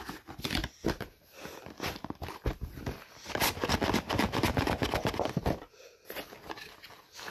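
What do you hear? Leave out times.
Cardboard box and its packaging being handled as a hinged knee brace is pulled out: irregular rustling and crinkling with sharp clicks and scrapes.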